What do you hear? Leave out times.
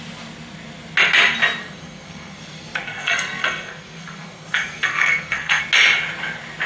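Porcelain cups and saucers clinking against each other as they are handled, set down and gathered up.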